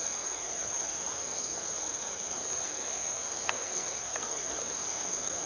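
Steady high-pitched insect chorus droning without a break, with one faint click about three and a half seconds in.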